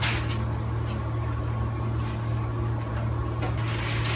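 A steady low hum, with brief crackles of a thin plastic bag being handled about a quarter second in and again near the end.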